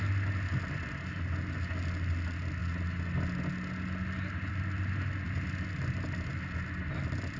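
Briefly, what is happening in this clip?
Ariel Atom's supercharged Honda four-cylinder engine revving up and dropping back through the gears.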